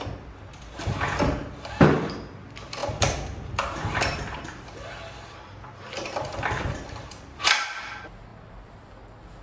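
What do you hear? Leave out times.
Recoil starter of a Honda GX120 engine pulled by hand again and again, each pull a short scraping, ratcheting whirr as the cord runs out and the engine turns over. The engine never fires or keeps running.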